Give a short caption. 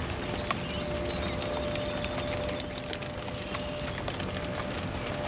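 Outdoor ambience by floodwater: a steady low hiss with scattered faint ticks, a few faint bird chirps here and there, and a faint steady hum underneath.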